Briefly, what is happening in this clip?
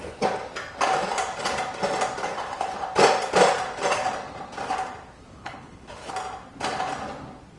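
Stiff paintbrush scrubbing over the painted sheet-metal body of a Lionel prewar standard gauge boxcar, a series of irregular brisk swishing strokes, working liquid wax into the paint.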